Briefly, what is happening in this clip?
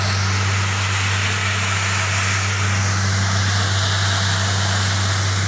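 Truck-mounted borewell drilling rig running steadily while drilling, its engine and air compressor giving a loud, constant low hum under a hiss, as water and mud spray out of the borehole.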